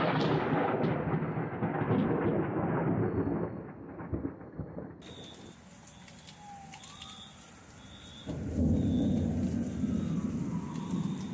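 A close thunderclap with several sharp cracks, rumbling and fading over about five seconds. Then steady rain falls, and about eight and a half seconds in another peal of thunder rumbles over it.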